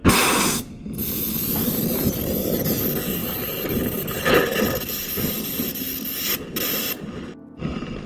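Handheld gas torch burning with a steady hiss, heating a stuck subframe bolt so it will break free. A short louder burst comes near the start, and the hiss drops away about seven seconds in.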